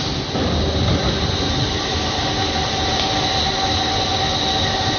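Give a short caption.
Spiral paper tube machine running steadily, with a constant motor hum and a high whine.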